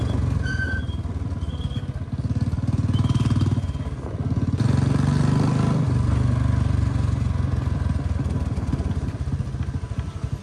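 Royal Enfield Bullet 350's single-cylinder engine running through a loud aftermarket 'pataka' silencer as the bike rides slowly, heard close from the rider's seat. The exhaust note swells twice as the throttle opens, about two and a half and four and a half seconds in.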